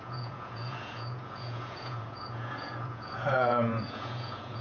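A cricket chirping steadily and evenly, about two and a half chirps a second. About three and a half seconds in comes a short voiced hum from a man.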